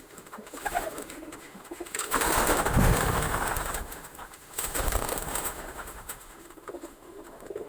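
Pigeons cooing softly, with two louder stretches of rustling noise, one about two and a half to four seconds in and a shorter one about five seconds in.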